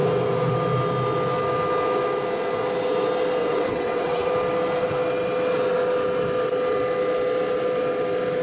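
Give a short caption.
An ELECNC1535ATC CNC router's spindle running steadily at high speed while the bit works the sheet, giving a constant mid-pitched tone over machine noise.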